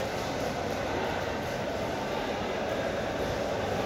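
Steady background din of a large indoor market hall, a continuous even rumble and hiss with no distinct events.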